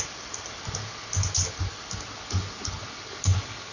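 Computer keyboard being typed on, an irregular run of faint key clicks as a name is entered.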